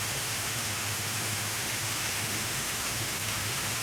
Rue du Moulin, Lugy, France - Moulin de Lugy - extérieur
Moulin de Lugy - côte d'Opale
Roue hydraulique
Ambiance extérieure